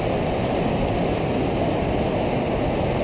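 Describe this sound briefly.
Steady wind rumbling on the microphone over surf washing onto the beach.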